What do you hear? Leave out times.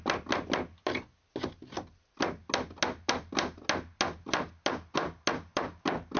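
Steel hammer driving nails into a wooden board on a timber door frame.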